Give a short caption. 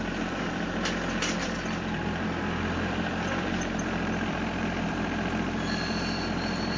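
TYM T25 compact tractor's three-cylinder diesel engine running steadily while the front loader's grapple lifts and carries a log.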